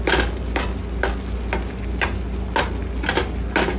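A plastic spatula chopping through noodles and knocking on the bottom of a non-stick frying pan, sharp taps about twice a second.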